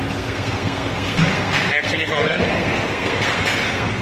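Steady rumbling roar of a commercial gas range burning on a high flame, with a brief thump about one and a half seconds in.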